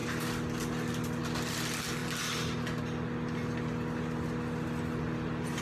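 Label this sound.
plastic bag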